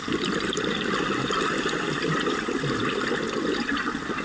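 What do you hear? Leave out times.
A scuba diver breathing through a regulator underwater: three slow breaths, each a short hiss on the inhale and a long bubbling rumble of exhaled air.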